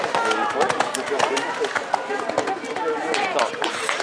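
Indistinct voices of people talking, crossed by many sharp, irregular clicks and knocks that come more often in the second half.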